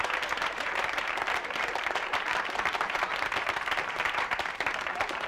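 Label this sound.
audience applause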